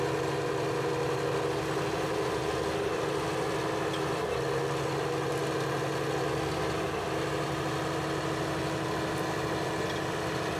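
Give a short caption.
Caterpillar crawler dozer's diesel engine running steadily as the machine crawls slowly over the top of a sand pile and down the far side.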